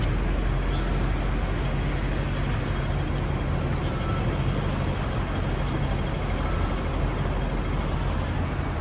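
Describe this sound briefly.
City street traffic.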